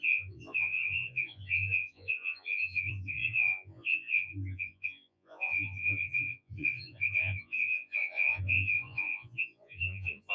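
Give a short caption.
Unintelligible, distorted speech with a shrill, squeaky ringing that pulses with the syllables.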